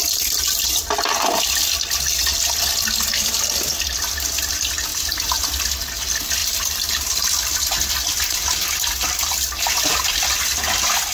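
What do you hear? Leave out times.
Thin stream of water running steadily from a spout into a clay basin, with splashing as leafy greens are rinsed by hand under it. A few sharper splashes stand out.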